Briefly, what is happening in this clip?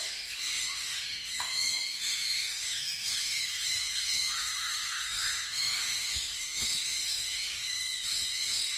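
Dense chorus of many caged pet birds, parrots among them, chirping and squawking at once, high-pitched and steady.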